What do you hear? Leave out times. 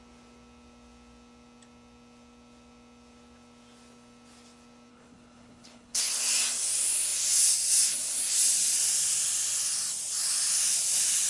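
Low steady electrical hum.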